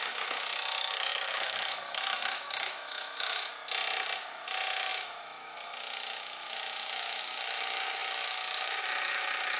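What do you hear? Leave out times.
Small battery-powered DC motor of a homemade plastic-bottle boat whirring with a high whine.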